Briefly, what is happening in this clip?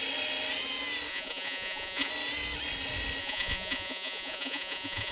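Electric hydraulic pump of a Kabolite 336 RC excavator whining steadily as the arm and bucket dig. Its pitch dips briefly now and then as the load comes on.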